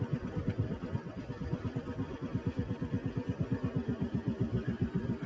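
Motorcycle engine running at low revs, a rapid even pulsing of about ten beats a second that comes in suddenly.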